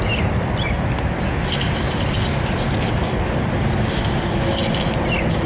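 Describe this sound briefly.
A steady, high-pitched insect chorus drones without a break over a low rumble. Faint short chirps are scattered through it.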